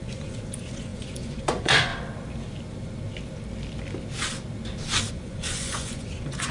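Gloved hands handling a metal caliper and oyster shells on a bamboo cutting board. A sharp knock about one and a half seconds in is the loudest sound, followed by soft rustling and a few light clicks near the end.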